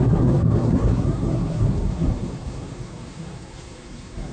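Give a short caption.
Thunder rolling over steady rain.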